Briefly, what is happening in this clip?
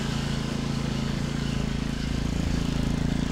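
Small gasoline engine of a homemade tracked halftrack running steadily.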